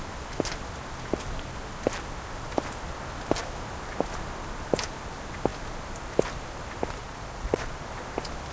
kroki-po-chodniku
[pl] Wczesna wiosna, kroki w męskim obuwiu na chodniku betonowym.
V4V
[eng] Early spring, steps in men's shoes on a concrete pavement.
V4V rulez
walks, kroki